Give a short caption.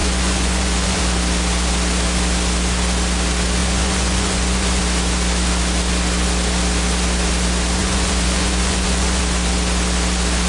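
Steady electrical hiss with a low mains hum, unchanging throughout; no voices or movement on the stage come through.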